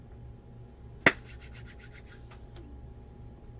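Handling of a small cardboard trading-card box on a tabletop: one sharp tap about a second in, then a quick run of faint clicks and rustles.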